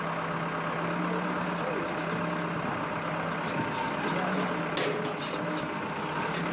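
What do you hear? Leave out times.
Telehandler's diesel engine running steadily.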